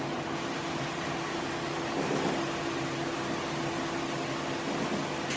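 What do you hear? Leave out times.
Workshop ventilation running: a steady hum over a hiss.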